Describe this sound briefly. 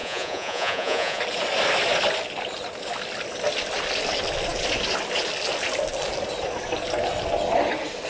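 Water sloshing and trickling as elephants drink at a waterhole, in uneven swells with many small splashy clicks, over a steady faint hum.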